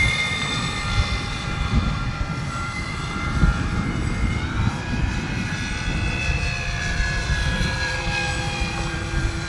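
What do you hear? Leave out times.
Radio-controlled model airplane's engine and propeller droning overhead, the pitch slowly rising and falling as the plane flies about, with wind rumbling on the microphone.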